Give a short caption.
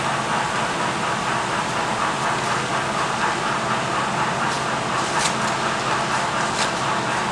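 Model railroad freight cars rolling steadily along the track: an even rolling rumble with a low hum and occasional faint clicks.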